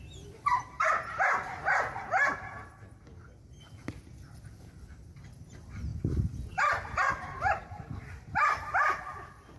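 Belgian Malinois barking in four short runs of quick, loud barks during bite-sleeve training.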